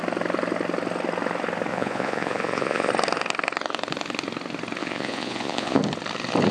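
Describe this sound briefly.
Fire-service rescue helicopter approaching and descending to land.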